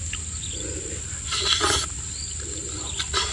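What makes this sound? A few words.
rooster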